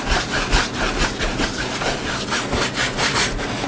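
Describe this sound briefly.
A wide bristle brush scrubbing oil paint across a stretched canvas in quick, repeated back-and-forth strokes, each a short dry rasp.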